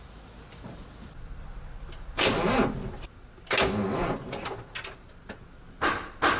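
Volvo FH truck's starter trying to crank the engine in two short attempts, followed by a quick run of sharp clicks; the engine does not catch because the batteries are run down.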